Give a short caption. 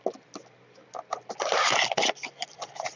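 Cardboard mini-boxes of trading cards being torn open and the foil card packs inside handled: irregular bursts of tearing, crinkling and scraping.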